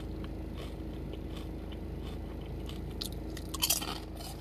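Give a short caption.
Crunching of kettle-cooked potato chips being bitten and chewed.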